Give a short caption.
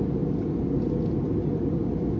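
Steady in-flight cabin noise of an Airbus A321neo: an even, low rush of engine and airflow heard from a window seat.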